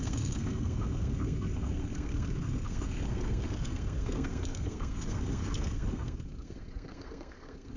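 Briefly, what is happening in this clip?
Mountain bike riding fast down a dirt singletrack: wind rumbling on the camera microphone, tyres rolling over dirt and gravel, and rattles and clicks from the bike over bumps.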